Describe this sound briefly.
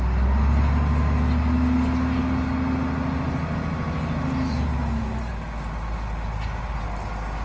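SDLG wheel loader's diesel engine running at a low, steady speed.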